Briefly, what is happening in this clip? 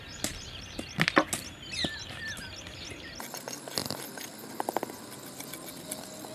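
Outdoor ambience with birds chirping, and scattered sharp clicks and snaps from dry sticks and twigs being handled and laid in a fire pit.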